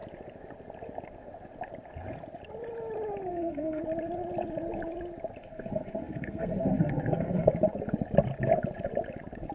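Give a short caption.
Muffled underwater sound of a swimming pool picked up through an action-camera housing.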